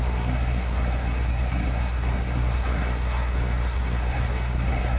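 Fire engines running at a standstill: a steady low engine drone with a thin, steady high whine over it. The sound changes abruptly near the end.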